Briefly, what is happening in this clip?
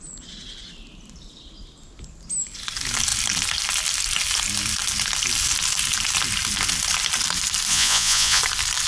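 A songbird singing short, high trilled phrases, about four of them.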